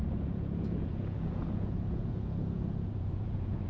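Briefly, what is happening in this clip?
A steady, loud low rumble with a faint hum underneath, mechanical in character.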